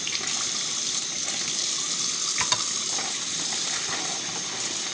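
Steady hiss of running water, with two light knocks about two and a half seconds in.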